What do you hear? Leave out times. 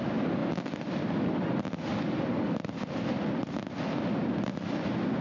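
Daytime aerial fireworks: a dense, unbroken barrage of small salute bangs from shells bursting into clusters of smoke puffs, the reports coming too fast to count.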